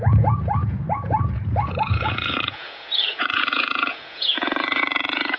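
Zebra calling: a run of short, repeated falling yelps over a low rumble. From about two seconds in, a harsh, rasping growl takes over in long pulsed stretches.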